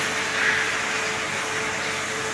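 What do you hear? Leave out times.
Vacuum-chamber helium leak testing machine running: a steady mechanical drone with a constant hum tone, broken by several short hisses of air.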